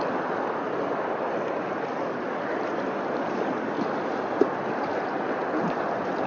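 Steady wash of moving water, with one faint click about four and a half seconds in.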